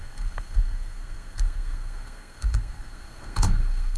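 A few scattered light clicks from handling at a computer desk, over a low rumble, with a louder click near the end.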